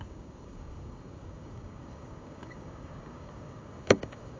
in a march. tree cracking in wintery frost
Lithuania, January 2011